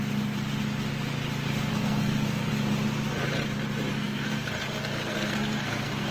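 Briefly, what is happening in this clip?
Boom concrete pump truck's engine and pump running steadily while concrete is pushed through the delivery hose.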